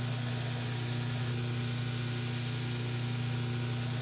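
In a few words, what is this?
bench grinder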